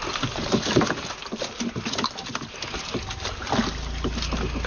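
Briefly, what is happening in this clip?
Water sloshing and splashing around a small fishing boat, with many irregular knocks and rustles.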